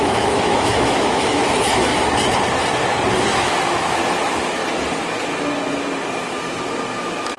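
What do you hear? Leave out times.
Nankai 6000 series stainless-steel commuter train pulling out and accelerating past close by: wheels clacking over rail joints and some wheel squeal, with a motor hum that rises in pitch.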